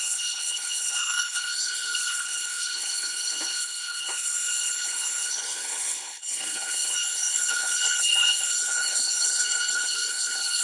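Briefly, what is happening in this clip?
Electric plunge router running with a steady high-pitched whine while it cuts along the edge of a pine board. The pitch sags briefly as the bit bites into the wood and shifts to a new level a few times.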